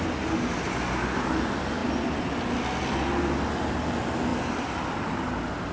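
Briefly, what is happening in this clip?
Steady engine rumble of a Class 73 electro-diesel locomotive running on its diesel engine as the train moves slowly along a street tramway, mixed with road traffic.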